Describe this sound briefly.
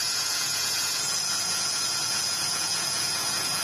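Metal lathe spinning a motorcycle wheel hub while a tool bit cuts the inside of its brake drum to resurface it: a steady machine hum with a high, even ringing from the cut.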